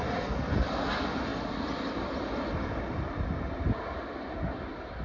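Airbus A330-343 with Rolls-Royce Trent 700 turbofans on final approach, a steady jet roar that slowly fades and dulls as the airliner passes and moves away. A few brief low thumps are heard in it.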